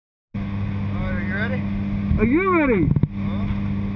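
Small jump plane's piston engine droning steadily inside the cabin, starting about half a second in, with a man's voice calling out twice over it, the second call rising and then falling in pitch.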